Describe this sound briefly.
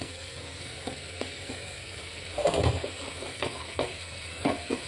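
Spiced tomato masala sizzling in oil in an aluminium pressure cooker, being fried until the oil separates.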